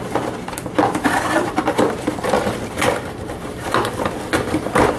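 Cardboard packaging being handled and lifted out of a box: rustling with scattered sharp taps and knocks, the loudest near the end.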